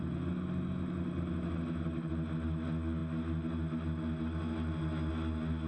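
TBS Discovery quadcopter's electric motors and propellers buzzing in flight, heard close up from the camera on the frame, holding a fairly steady pitch with small surges. The uploader says it is flying on a dodgy propeller.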